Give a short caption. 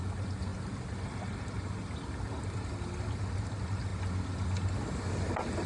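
Spinning reel and rod handled in a kayak: a steady low water rumble.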